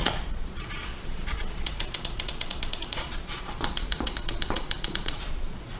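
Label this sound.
computer mouse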